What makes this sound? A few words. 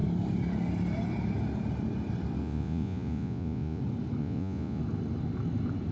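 engine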